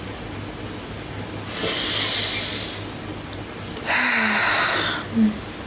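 A person breathing: a soft breath in, then about two seconds later a louder, longer breath out with a faint voiced sigh at its start and end.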